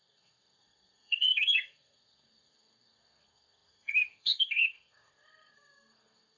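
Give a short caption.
Sooty-headed bulbul (kutilang) calling.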